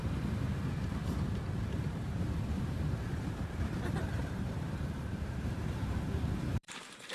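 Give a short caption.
Wind buffeting through an open window of a moving car, with road noise, making a steady, loud low rumble.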